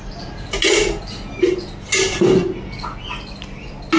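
A handful of short, sharp clinks and knocks of kitchen utensils: a metal spoon and a steel oil can against an earthen cooking pot, spaced irregularly.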